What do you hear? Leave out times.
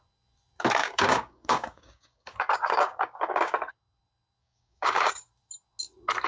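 Small metal tools and parts clinking and rattling as they are handled and set into a plastic toolbox, in a series of short, irregular bursts.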